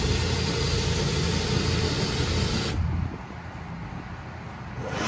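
Cordless drill driving a winch to raise a hanging brooder heater, running steadily and then stopping abruptly about three seconds in. A low hum carries on underneath, and a rushing noise swells up again near the end.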